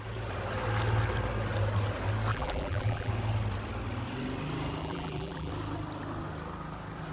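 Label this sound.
boat engine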